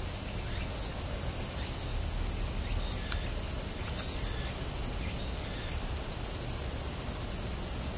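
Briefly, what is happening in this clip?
Steady high-pitched insect chorus that runs unbroken, with a low rumble of wind underneath.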